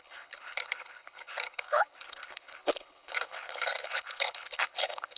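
Scattered small clicks and taps of a plastic hand-controller case and its circuit board being handled and pried apart, with a short squeak about one and a half seconds in. The board is held in by an LED stuck in the case.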